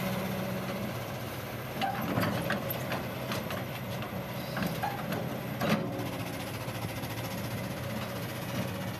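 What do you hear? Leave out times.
Kobelco SK200 hydraulic excavator's diesel engine running steadily as it digs rocky soil.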